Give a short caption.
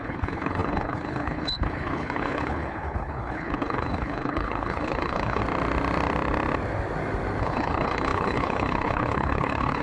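Motorcycle engine running and wind rushing past while riding in traffic, heard from a handlebar-mounted camera.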